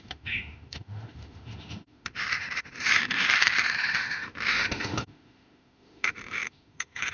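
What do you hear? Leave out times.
Hand scraping and rubbing.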